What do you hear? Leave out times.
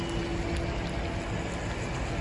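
A moored ship's machinery gives a steady, even hum over a low, unsteady rumble of wind and water.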